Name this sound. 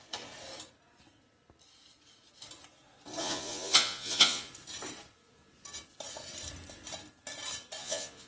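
kitchen utensils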